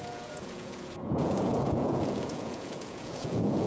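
Steady rain with two rolls of thunder, each swelling and dying away: the louder one about a second in, a shorter one near the end.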